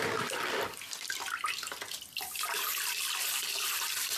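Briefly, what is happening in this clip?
Water splashing and sloshing in a plastic bucket as a small silver piece is scrubbed by hand, in several long bursts with short pauses between.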